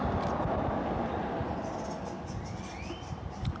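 Wind buffeting the microphone outdoors: a steady, rushing rumble that slowly fades, with a faint rising whine about three seconds in.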